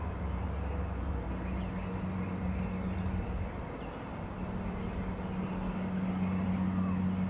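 Steady low engine hum from an unseen vehicle, with a brief high bird chirp about halfway through.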